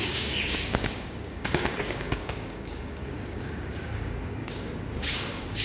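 Rose-ringed parakeet moving about in its wire cage: short rustling bursts about a quarter second in and again near the end, and a few sharp clicks around two seconds in, over a steady low hum.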